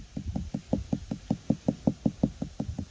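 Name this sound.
windshield tapping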